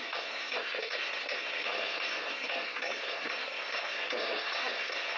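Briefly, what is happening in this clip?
Hand-turned Persian wheel (rahat) well.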